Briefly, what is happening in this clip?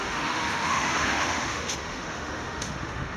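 Road traffic noise.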